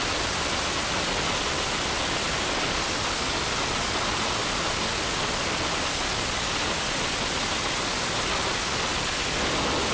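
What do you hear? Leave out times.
The twin Rolls-Royce Avon turbojets of an English Electric Lightning F.6 running at high power on a static ground run. The dense, even jet noise is so loud that the microphone is overloaded, and the level stays the same throughout.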